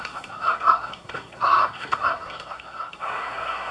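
Cricut Joy cutting machine cutting vinyl: its motors whir in short pitched bursts as the blade and mat shuttle back and forth, then run as a steadier tone near the end.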